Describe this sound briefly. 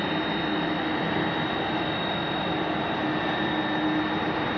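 Airbus A310 airliner's twin jet engines running at taxi power.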